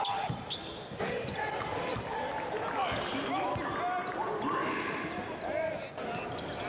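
Live basketball game sound on a hardwood court: the ball bouncing, sneakers squeaking in short chirps again and again, and voices from players and crowd in a large gym.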